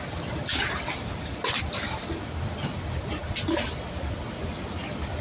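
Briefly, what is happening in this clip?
Pool water sloshing and splashing around a swimmer, with irregular small splashes and drips.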